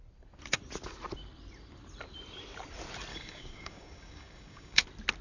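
Handling noises from an angler in a kayak: scattered clicks and light knocks over a faint water-and-outdoor haze, with two sharper knocks near the end.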